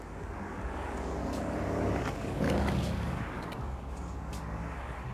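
A road vehicle, most likely a car, passing by: its noise swells to a peak about halfway through and then fades away.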